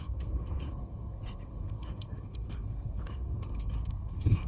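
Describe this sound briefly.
Scraping and rustling handling sounds from unmolding salt-crystal soap.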